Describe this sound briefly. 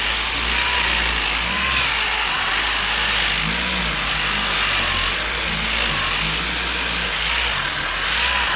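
Air-powered sander running continuously on body filler: a loud, steady hiss of exhaust air and abrasive, with a faint whine that wavers in pitch as the pad is worked across the panel.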